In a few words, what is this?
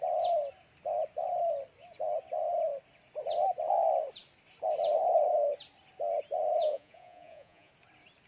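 dove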